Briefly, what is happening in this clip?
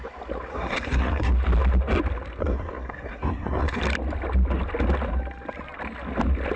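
Shallow surf sloshing and splashing over a surfboard and against a GoPro Hero2 waterproof housing at water level, with irregular heavy low rumbles of water hitting the case.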